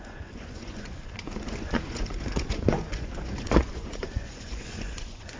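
Commencal mountain bike riding down a dirt trail: wind rumbling on the GoPro microphone, with the clatter of the bike over rough ground. Sharp knocks come about two and a half and three and a half seconds in.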